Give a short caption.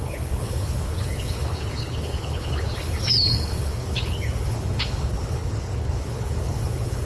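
Outdoor ambience of small birds chirping, over a steady low rumble and a high, steady insect-like hiss.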